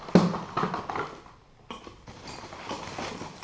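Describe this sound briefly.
Cardboard packaging being handled and pulled out of a box, with rustling, scraping and irregular knocks.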